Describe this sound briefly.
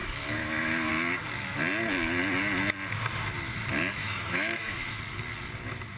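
Motocross dirt bike engine, heard from the rider's helmet camera, revving up and falling back again and again as the rider accelerates, shifts and rolls off through corners and over jumps.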